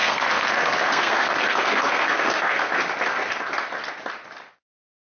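Audience applauding, the clapping loudest at first and thinning and fading until it cuts off abruptly a little under four and a half seconds in.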